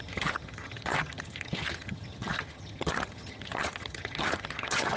Soundscapes > Other
A recording of me walking on gravel in walking boots.
gravel, walking, outdoors, boots, footsteps